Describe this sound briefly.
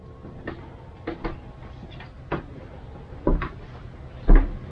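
Footsteps on a wooden plank floor: irregular sharp clicks and knocks.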